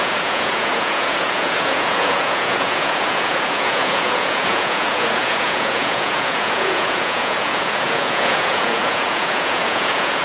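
Steady, even hiss of room noise, with a few faint scratches of a dry-erase marker writing on a whiteboard.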